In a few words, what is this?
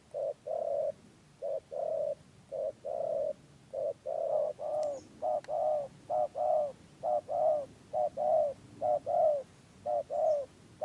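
dove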